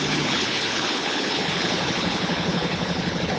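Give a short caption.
Steady, dense machinery noise from an automatic welded wire mesh machine running, a continuous hiss-like din with no distinct strokes.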